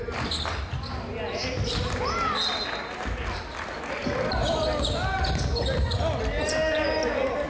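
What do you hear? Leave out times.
Live basketball game sound in a gym.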